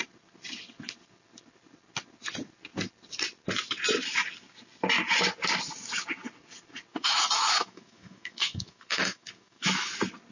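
Cardboard card boxes and plastic graded-card slabs being handled: scattered light clicks and several short scraping rubs of cardboard sliding against cardboard.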